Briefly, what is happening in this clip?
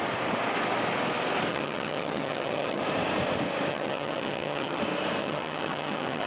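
Motorcycle engines running at riding speed, their pitch drifting up and down as the bikes speed up and slow.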